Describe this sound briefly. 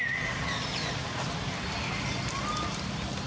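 A run of short, high animal calls, each sliding down in pitch.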